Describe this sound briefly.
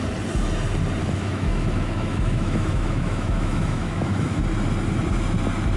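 A Komatsu D85E crawler bulldozer's diesel engine running steadily under load as it pushes dirt.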